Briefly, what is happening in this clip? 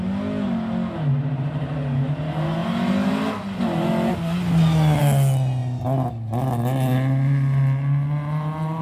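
Historic rally car's engine driven hard, its pitch climbing and dropping again and again with throttle lifts and gear changes as it takes a tight hairpin and accelerates away uphill.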